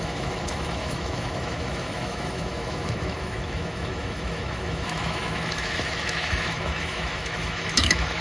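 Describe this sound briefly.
Shrimp, spinach and mushrooms sizzling in a frying pan over a steady low mechanical hum.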